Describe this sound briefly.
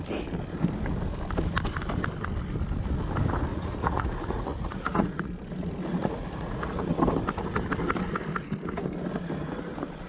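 Specialized Turbo Levo electric mountain bike riding down a dirt forest trail: a steady rumble of tyres on the ground and rushing air, broken by frequent irregular clatters and knocks of the bike over roots and bumps.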